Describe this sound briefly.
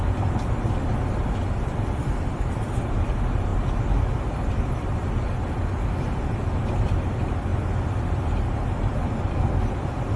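Road and engine noise heard inside a moving SUV's cabin: a steady low rumble.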